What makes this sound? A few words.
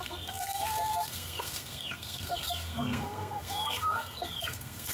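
chicken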